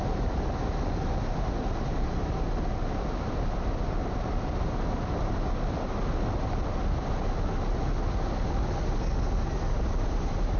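Wind rushing over the microphone of a camera mounted on a hang glider's wing in flight. It is a loud, steady, deep rumble with a faint steady tone above it.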